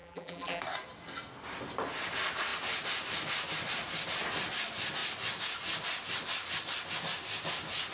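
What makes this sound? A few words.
sanding bar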